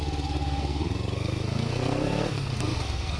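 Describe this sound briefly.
Kawasaki Ninja 250's parallel-twin engine running at low revs in slow traffic.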